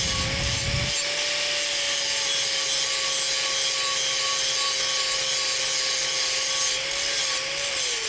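Angle grinder skimming a weld cap flat on 6-inch schedule 80 steel pipe: a steady motor whine over the hiss of the wheel on steel. Near the end the whine falls sharply in pitch as the grinder is let off and spins down.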